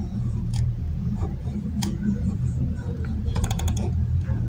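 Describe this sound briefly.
Blue ballpoint pen writing on a workbook page: faint scratching and light ticks of the pen tip.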